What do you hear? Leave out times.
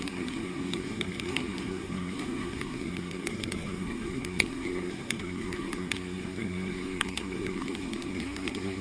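Supermoto motorcycle engine running at a steady cruise.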